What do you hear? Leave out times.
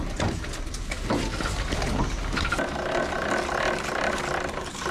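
A mechanism running steadily with a rattle of many small clicks.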